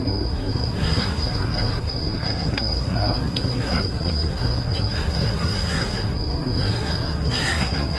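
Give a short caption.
A cricket chirping in one steady, unbroken high trill over a low night-time hum, with a few faint clicks.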